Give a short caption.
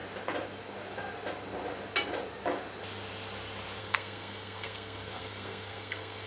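Peanuts frying in hot oil in a kadhai, a steady low sizzle, with a metal slotted spoon stirring and clinking against the pan.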